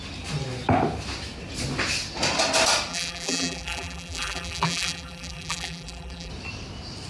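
A spoon scraping coarse ginger, green chilli and garlic paste out of a stainless steel mixer-grinder jar onto a steel plate: irregular scrapes of metal on metal with sharp knocks. The loudest knocks come about a second in and at three and a half seconds, with lighter taps after.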